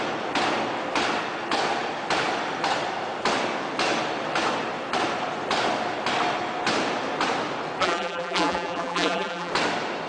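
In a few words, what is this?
forging hammer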